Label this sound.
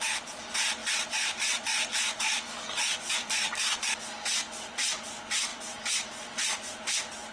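hand sanding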